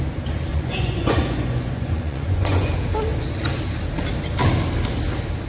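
Badminton rally in a large hall: about five sharp racket strokes on the shuttlecock, roughly a second or so apart, the hardest one near the end. Brief shoe squeaks on the court floor come between the strokes, over a steady low hum.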